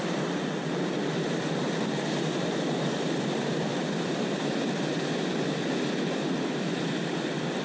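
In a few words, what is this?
ocean waves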